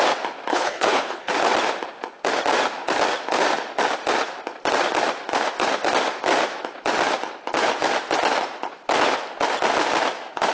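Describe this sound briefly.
Aerial fireworks display.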